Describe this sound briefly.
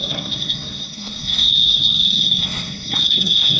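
A cricket-like night insect trilling at one high pitch.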